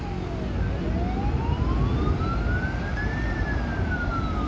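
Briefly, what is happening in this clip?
Hong Kong Fire Services Department ambulance siren on a slow wail.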